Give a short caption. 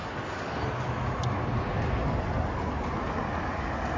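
Road traffic on a wide city road.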